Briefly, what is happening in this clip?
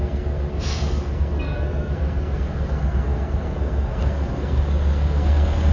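Tram rolling on its rails with a steady low rumble.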